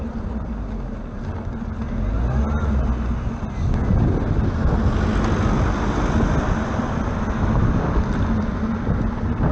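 Wind buffeting the microphone of a bicycle-mounted camera over the low rumble of the ride along the street, with car traffic around. It grows louder about three and a half seconds in.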